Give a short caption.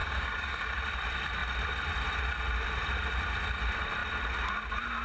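Engine of a wingless open-wheel dirt-track race car, recorded by its onboard camera, running hard through the laps. Its pitch rises and falls several times as it is lifted and accelerated through the turns. Heavy wind rushes over the microphone throughout.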